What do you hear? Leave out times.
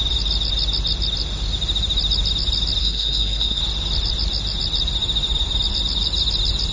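Night insect chorus of crickets trilling steadily, with repeated pulsing trills over a constant low background rumble.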